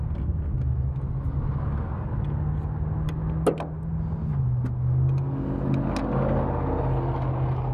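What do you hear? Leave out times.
Scattered light clicks and knocks of a battery terminal clamp being fitted to a car battery, over a steady low hum.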